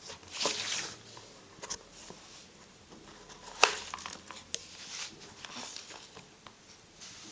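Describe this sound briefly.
A tablet's PU leather flip case being handled: rustling with scattered light clicks and taps as the cover is flipped open and shut. One sharp click.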